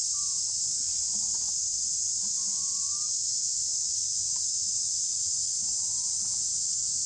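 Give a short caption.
Steady high-pitched insect chorus droning without a break, with a few faint short chirps scattered through it.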